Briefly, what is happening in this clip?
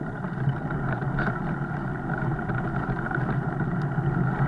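Riding noise from a fat bike.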